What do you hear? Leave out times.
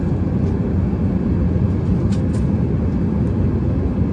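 Airbus A380 passenger cabin in cruise: a steady low rumble of airflow and engine noise, with a few faint clicks.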